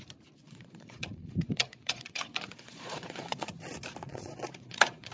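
Floor jack being worked under a small crawler dozer: irregular metal clicks and knocks, a few dull thumps about one and a half seconds in, and a scraping rush about halfway through.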